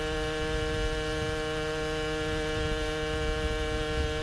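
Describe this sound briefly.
Two-stroke engine of a Puch Maxi Luxe moped with a chambered expansion pipe.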